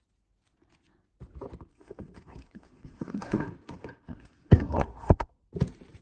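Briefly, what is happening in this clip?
Handling noises from a cardboard card box in its plastic wrap: crinkling and tearing, with sharp knocks as the box and the phone are moved about.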